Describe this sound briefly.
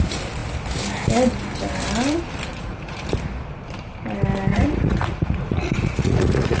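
Soft voices without clear words.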